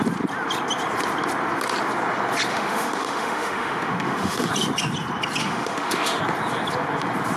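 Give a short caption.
Tennis balls struck by rackets and bouncing on a hard court: sharp pops at irregular intervals, a few of them louder, over steady background noise.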